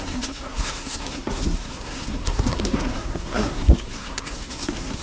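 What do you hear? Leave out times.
Mountain bike being ridden over a rough dirt trail: the tyres rolling and the bike rattling and knocking over bumps, a dense, irregular run of clicks and thumps.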